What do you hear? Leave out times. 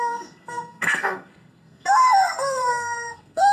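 Squeezed yellow rubber chicken toys squawking: three long, held squawks.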